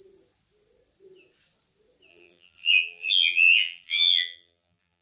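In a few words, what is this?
songbird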